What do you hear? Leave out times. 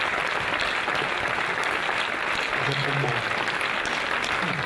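A large audience applauding.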